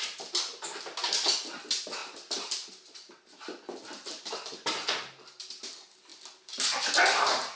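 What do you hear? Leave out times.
Hungarian vizsla puppy and adult dog at play.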